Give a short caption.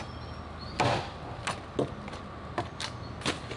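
A machete chopping into a green bamboo culm.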